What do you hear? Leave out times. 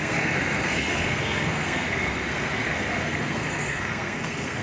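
Steady road traffic noise, an even wash of vehicle sound with no distinct events standing out.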